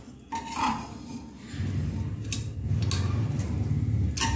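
Steel spoon and ladle clinking and scraping against steel pots as boiled grated carrots are scraped out, with several sharp metal clinks. The last clink, near the end, rings briefly. A low rumble runs under it from a little before halfway.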